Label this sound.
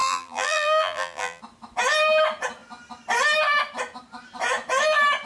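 chicken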